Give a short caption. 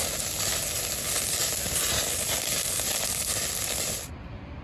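Burgers and pineapple rings sizzling and crackling on a grill over open flames.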